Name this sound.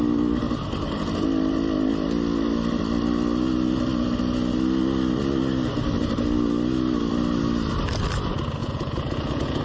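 dirt bike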